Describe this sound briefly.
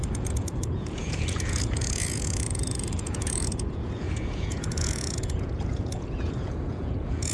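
Fishing reel worked while playing a hooked queenfish: bursts of whirring winding alternate with a run of rapid clicking, the sound of line being gained and given.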